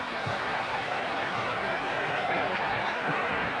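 Steady crowd noise from a packed basketball arena, with a few thuds of a basketball bouncing on the hardwood court.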